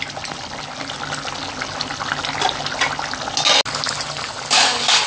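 Meat stew of mutton and chicken boiling hard in an open aluminium pressure cooker over a high flame, a steady bubbling. A short louder burst comes a little past halfway, with a couple more near the end.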